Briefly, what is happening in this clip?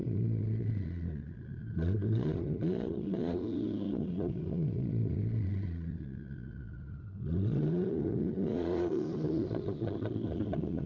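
Twin-turbocharged 5.0 V8 of a 2011 Mustang GT, exhaust cutouts open, revved in four sets of quick throttle blips and dropping back to a lumpy idle between them. After each set a high whistle falls away as the turbos spool down.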